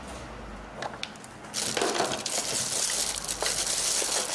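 A clear plastic bag crinkling and crackling as it is grabbed and handled, starting just before two seconds in after a few light clicks of items being moved.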